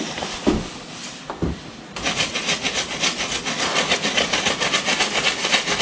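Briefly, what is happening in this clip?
Aerosol spray-paint can hissing as paint is sprayed through a metal stencil onto a wool bale, in long sprays broken by a few short pauses.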